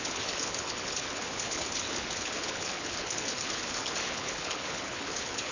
Herserange, France - Rain symphony - III - Presto
This is a one hour sound of the rain onto the gigantic roofs of an abandoned factory. This warehouse is the Herserange wire drawing plant, located in Lorraine, France. It has been in a state of abandonment for 20 years. In 1965, Longwy area was the lifeblood of 26,000 steelmakers. Today, absolutely everything is dead. Areas are devastated, gloomy and morbid.
Fortunately, I had the opportunity to make a poetic visit, since I had the rare and precious opportunity to record the rain in all its forms. The gigantic hangar offers a very large subject, with many roof waterproofing defects.
I made two albums of this place : a one-hour continuity of rain sound (the concerto) and a one-hour compilation of various rain sounds (the symphony). Here is the sound of the symphony.
III - Presto